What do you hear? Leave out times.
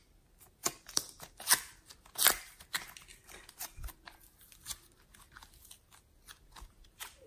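Close-up handling of slime and clay.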